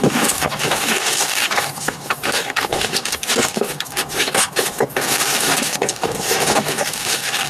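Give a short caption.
Plastic packaging crinkling and rustling in irregular crackles and small clicks as parts are pulled out of a cardboard box and a plastic-wrapped radiator is lifted out.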